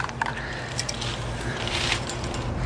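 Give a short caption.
Hand sanding of a metal truck grille, a few irregular scratchy strokes over a steady low hum.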